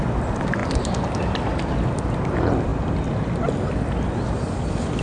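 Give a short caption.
Mallard ducks quacking softly over a steady outdoor background noise, with a few faint clicks.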